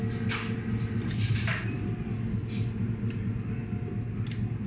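Arrow-fletching machine running with a steady hum, with short hisses of air and a couple of sharp clicks as its air-driven clamps close on the arrow shafts.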